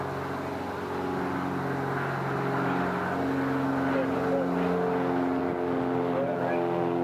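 A large engine drones steadily, its pitch shifting up and down a few times.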